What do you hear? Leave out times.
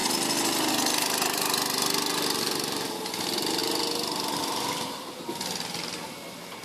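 Small petrol go-kart engine running as a kart drives close past, getting louder.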